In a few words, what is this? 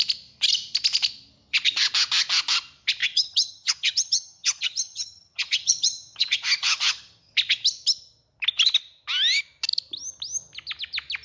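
shrike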